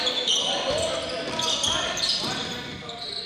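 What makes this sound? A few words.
voices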